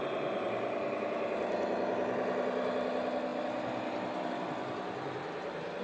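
Radio-controlled Mercedes-Benz SK model truck driving with its trailer, giving a steady engine-like drone with a fast even pulse. It eases off slightly in the second half as the truck pulls away.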